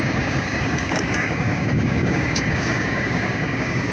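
Steady low noise aboard a small fishing boat at sea, with a few faint clicks.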